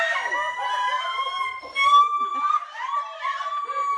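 Several women screaming with excitement: loud, long, high-pitched held shrieks, with a sharper peak about two seconds in.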